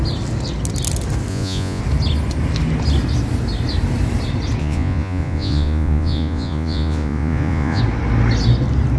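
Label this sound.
cat eating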